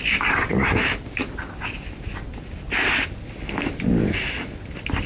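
Two dogs, a Shih Tzu and a German Shepherd, mouthing each other in play: snorting and breathing in short bursts, with brief low growls about half a second in and again about three and a half seconds in.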